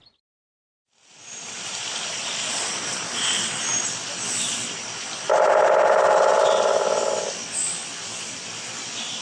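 Woodpecker drumming: one fast, even roll of knocks on wood about halfway through, loud at first and fading over about two seconds. Under it is faint outdoor ambience with a few distant high bird calls.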